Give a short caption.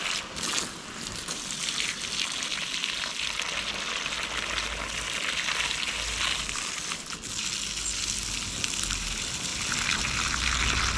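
Water splashing and trickling in an uneven rush, with scattered small ticks.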